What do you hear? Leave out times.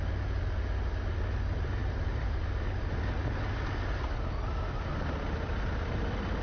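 Honda Africa Twin's twin-cylinder engine running steadily on the move, a deep low drone over an even rush of wind and tyre noise.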